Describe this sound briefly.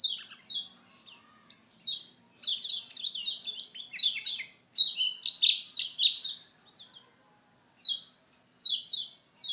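Pleci Lombok, a yellow white-eye, singing in fast runs of high chirps.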